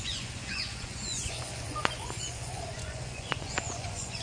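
Small birds chirping, short arched chirps repeated throughout, over a low steady rumble. A few sharp clicks come near the middle.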